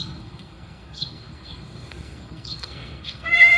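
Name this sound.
birds and cat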